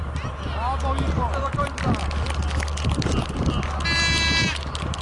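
Young footballers and onlookers shouting and calling across an open pitch. A high, held call or whistle-like tone cuts through for about half a second, roughly four seconds in.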